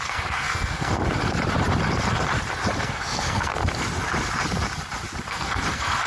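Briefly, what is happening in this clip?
Wind rushing over the microphone while sliding down packed snow, with the scrape and chatter of the edges on the snow. A few sharper knocks stand out.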